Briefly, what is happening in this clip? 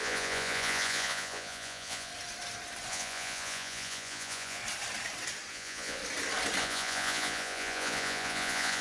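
Two battery-powered Tomy Plarail toy Shinkansen trains, an E6 Komachi with an upgraded Atomic Tuned2 motor and a Hayabusa, running on plastic track: small motors whirring and wheels clattering.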